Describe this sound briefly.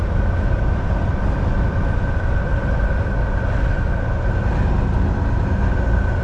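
Semi truck driving at a steady speed: a constant low engine and road rumble with a steady high whine over it.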